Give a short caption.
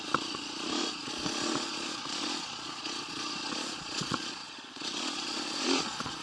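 125 motorcycle engine running as it is ridden, its sound rising and falling, with scattered knocks and clatter throughout.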